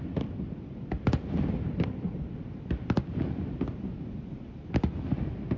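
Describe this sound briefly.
Aerial fireworks shells bursting across the water: about nine sharp bangs at irregular spacing, some in quick pairs, over a steady low rumble.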